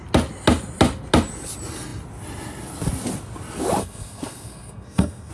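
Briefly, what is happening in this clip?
Rubber mallet tapping a Segway X2 gearbox's metal housing onto its studs to seat it flush.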